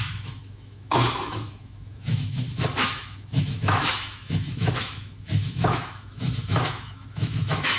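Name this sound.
kitchen handling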